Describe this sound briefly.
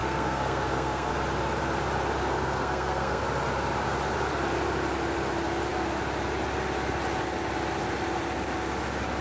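Sonalika 75 HP tractor's diesel engine running steadily under load, pulling a rotavator through the soil, heard from the driver's seat.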